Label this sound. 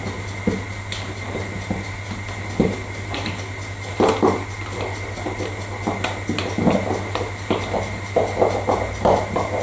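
plastic bag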